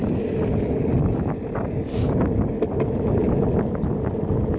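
Longboard wheels rolling over asphalt: a steady, loud rumble with a constant hum, with wind buffeting the microphone. A few short sharp ticks are scattered through it.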